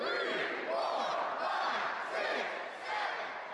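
Arena crowd at a live wrestling show shouting and cheering, with loud yells rising and falling about once or twice a second.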